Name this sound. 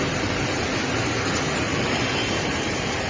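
floodwater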